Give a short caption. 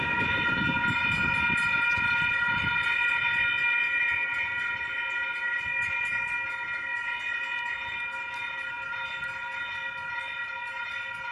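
Railroad grade-crossing warning bell ringing continuously while the crossing signals are active, one steady high-pitched tone. Low rumbles rise and fall underneath now and then.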